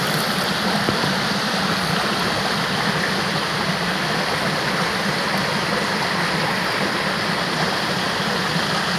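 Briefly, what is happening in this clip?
Steady rushing background noise with no distinct events, with a faint high hiss now and then.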